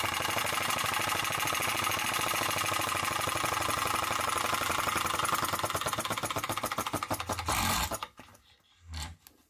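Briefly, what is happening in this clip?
Enjomor flame-licker vacuum engine running steadily and fast on a methylated-spirit burner flame, a continuous rapid mechanical clatter.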